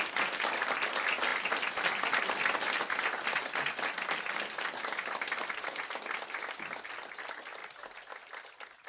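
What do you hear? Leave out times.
Audience applauding.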